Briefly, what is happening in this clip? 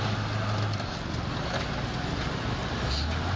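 Heavy diesel earthmoving machinery running steadily.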